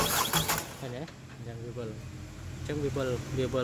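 A man talking in short phrases over a steady low hum, with a brief loud rush of noise in the first second.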